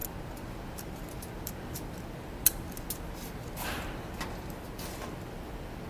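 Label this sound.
pliers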